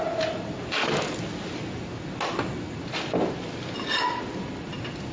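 Scattered metal clanks and knocks, some with a brief ring, as the metal lid of a small stove-burner aluminium melting furnace is lifted off and set down and tongs are picked up. About half a dozen separate knocks, the loudest about half a second in.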